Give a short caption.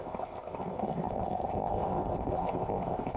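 Scuba exhaust bubbles gurgling, heard muffled underwater.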